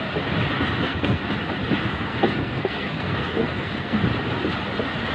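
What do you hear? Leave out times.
Passenger coaches of an express train running along the track, heard from an open door or window. A steady rumble of wheels on rails, with many short, irregular clicks and knocks.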